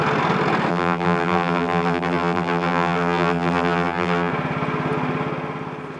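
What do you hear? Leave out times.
A small engine running steadily with a fast, even pulse.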